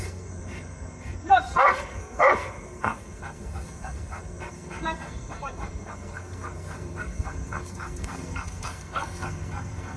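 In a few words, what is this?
dog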